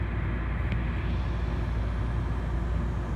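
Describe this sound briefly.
Steady low rumble of a Chichibu Railway electric train arriving at and standing in a station, heard from inside the train.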